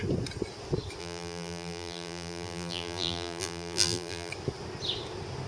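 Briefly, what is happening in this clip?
A metal spoon scraping and clinking against a stainless steel frying pan as shrimp saganaki in tomato sauce is spooned onto a plate, with a handful of sharp clinks spread through. Behind it, a steady insect buzz and short bird chirps.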